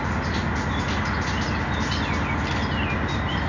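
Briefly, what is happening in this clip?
Songbirds chirping, short high calls and small falling notes scattered through, over a steady low hum.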